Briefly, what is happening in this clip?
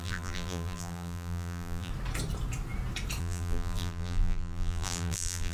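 Close-miked eating of sauce-covered crayfish.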